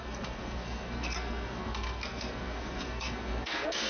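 Metal clinks and ticks from hand tools and the threaded bearing adjusters being worked on a Ford nine-inch differential carrier: a few sharp taps spread out, then a louder scraping clatter near the end.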